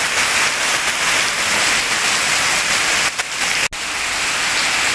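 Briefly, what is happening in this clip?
Steady rain falling: a dense, even hiss with no speech.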